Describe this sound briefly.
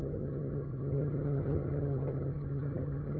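Engine of a small off-road vehicle running as it pulls away and drives along a rough gravel dirt track.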